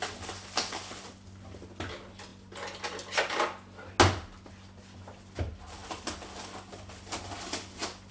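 Cellophane wrapping on a package crinkling and tearing as it is pulled open, in irregular rustles and crackles. There is a sharp click about four seconds in and a low knock shortly after.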